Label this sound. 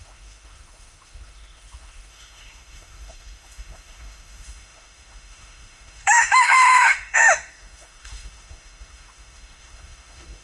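junglefowl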